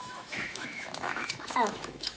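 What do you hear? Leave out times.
Handling of the iMac keyboard's cardboard packaging as it is slid out of its box: scattered light knocks and rustles.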